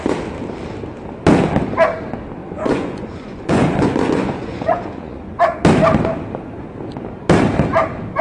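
Fireworks and firecrackers going off: a string of loud, sudden bangs about a second or two apart, some louder than others, each fading out in an echo.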